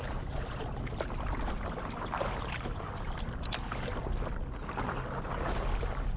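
Water lapping and sloshing against a paddleboard, with small irregular splashes from the paddle dipping into the water.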